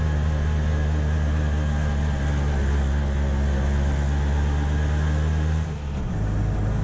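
Auto-rickshaw engine running steadily while the rickshaw drives along, heard from the rear seat. Its note changes about six seconds in.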